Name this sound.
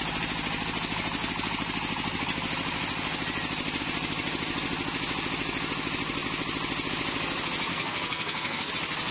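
grass chopper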